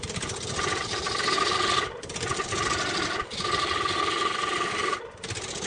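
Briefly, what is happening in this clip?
Wood lathe spinning a large wooden cylinder while a hand-held turning tool cuts into it: a continuous rasping scrape over a steady whine.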